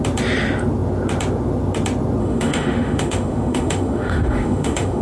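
Light clicks at a computer, faint and irregularly spaced, several coming in quick pairs.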